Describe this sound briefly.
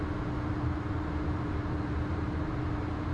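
Steady flight-deck noise of a Learjet in flight: rushing airflow and the drone of its rear-mounted turbofan engines, with a constant low hum running under it.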